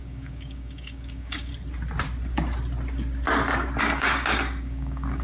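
Metal kitchen utensils clinking: a few light clicks, then a rattling burst of clinks about three and a half seconds in.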